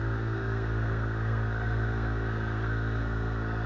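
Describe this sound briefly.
Outboard motor running steadily, pushing the boat upriver.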